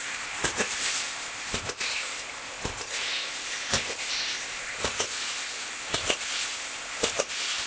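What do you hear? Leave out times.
A 4-inch drive hydraulic ram pump running.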